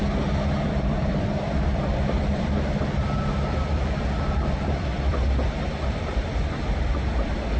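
Steady low rumble with a distant engine hum that fades out about halfway through.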